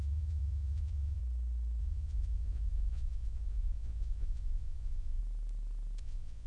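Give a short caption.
The low end of a sine-wave glide test tone on an old calibration tape, played on a Sony TC-350 reel-to-reel deck.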